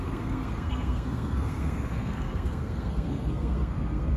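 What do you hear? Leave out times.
Jet airliner engines after takeoff.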